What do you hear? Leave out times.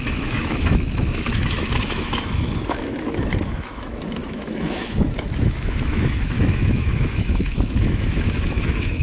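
Wind buffeting the microphone over the rumble of a full-suspension mountain bike descending a dry dirt trail. Tyres run over loose dirt and the frame and chain rattle on the bumps.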